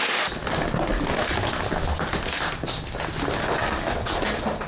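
A large plastic shopping bag being handled, rustling and crinkling with scattered crackles and small knocks, starting about half a second in.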